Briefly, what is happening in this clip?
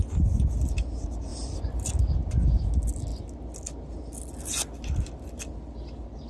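Hand work with tools and small metal parts: scattered clicks, scrapes and light knocks, with a few low thumps.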